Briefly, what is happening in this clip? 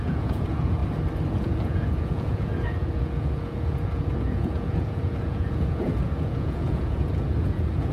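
Cabin noise of a JR 115-series electric multiple unit running at speed: a steady low rumble of wheels and running gear on the rails, with faint steady hum tones over it.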